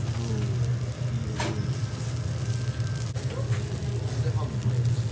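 Skewered whole fish grilling on a wire mesh over charcoal with a faint sizzle, under a steady low hum and indistinct background voices. A couple of short clicks come about one and a half seconds in and near the end.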